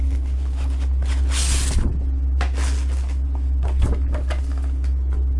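Handling of a Blu-ray case and its paper insert: a few short paper rustles and a couple of small clicks from the plastic case, over a steady low hum.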